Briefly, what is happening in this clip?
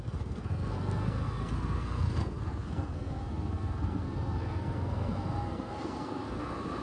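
Motorcycle engine running steadily while riding, heard as a constant low rumble mixed with road and wind noise.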